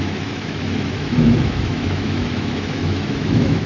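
Steady low room rumble and hum, with a brief thump about one and a half seconds in.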